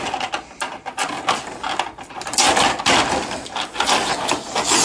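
Clear plastic packaging crinkling and rustling, with many small clicks of plastic parts knocking together as hands sort through a bag of small figure pieces. It is loudest for a moment about two and a half seconds in.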